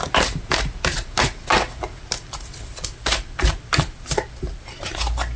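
A tarot deck being shuffled by hand: faint, irregular soft clicks and flicks as the cards slide against each other.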